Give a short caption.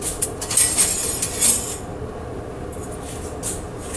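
Kitchen things being handled.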